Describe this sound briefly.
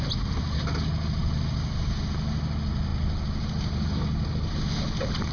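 Boat's outboard motor idling with a steady low hum, with a few faint light clicks of gear being handled.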